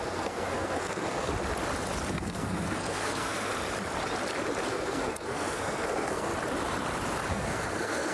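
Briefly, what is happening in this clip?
Loud, steady wind rumbling on the microphone, over sea water washing against shoreline rocks.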